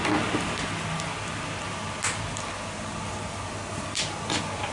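Plastic K'nex rods and connectors clicking as they are pressed together by hand: one sharp click about halfway through, then two more close together near the end, with softer handling noise at the start.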